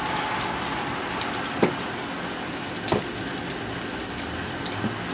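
Plastic wrapping crackling and ticking now and then as a vacuum-compressed spring mattress expands inside it, with a louder cluster of crackles near the end.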